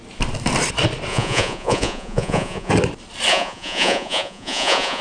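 Cardboard shipping box being opened: a dense run of rasping and scraping of tape and cardboard starts about half a second in, then several shorter scrapes as the flaps are pulled back.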